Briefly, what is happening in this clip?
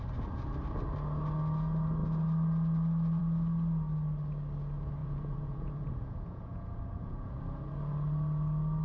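Vehicle engine running under load while driving up a rough dirt track.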